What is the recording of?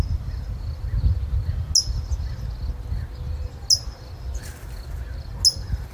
Soundscapes > Nature
Towee in the morning and sheep